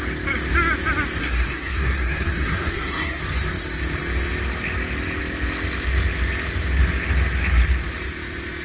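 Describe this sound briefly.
Dual-sport motorcycle engine running along a dirt trail.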